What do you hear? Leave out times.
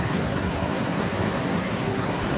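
Steady rush of a small waterfall splashing down a grassy, rocky bank into a shallow pool.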